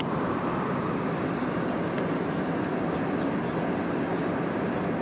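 Airliner cabin noise in flight: a steady, even rush of jet engine and airflow noise heard from inside the passenger cabin.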